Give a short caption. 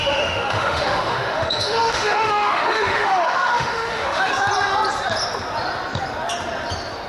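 Gym sound of a basketball game: the ball bouncing on the hardwood court and sneakers squeaking briefly, under steady chatter and calls from many players and spectators, all echoing in a large hall.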